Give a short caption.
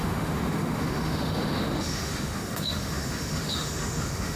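Outdoor woodland ambience over a steady low background rumble.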